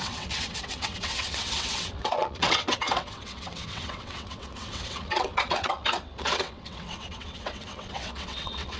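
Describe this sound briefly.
Stainless-steel dishes and vessels being scrubbed by hand with a soapy scrubber in a crowded sink: scouring rubs and repeated metallic clinks and clatters as the utensils knock together, over the steady splash of a running tap.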